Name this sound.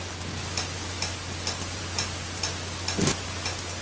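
ticking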